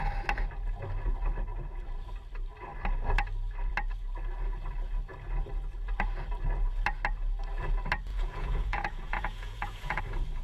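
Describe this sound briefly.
Water rushing and slapping along a Mirror dinghy's hull as it sails at speed, with frequent splashes and knocks. Wind rumbles heavily on the boat-mounted camera's microphone.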